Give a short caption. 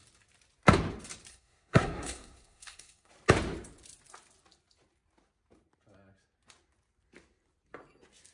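Sledgehammer blows on a bulletproof glass door panel: heavy thuds with a glassy crackle as the glass cracks further but holds.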